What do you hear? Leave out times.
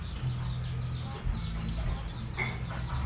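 Chickens clucking.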